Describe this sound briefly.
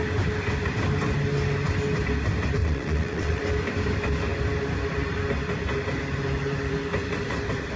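A long coal train of hopper wagons rolling past close by.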